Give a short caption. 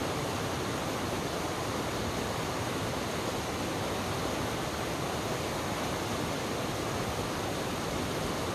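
Whitewater mountain stream rushing over boulders.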